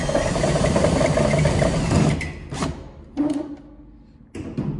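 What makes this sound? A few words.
cordless drill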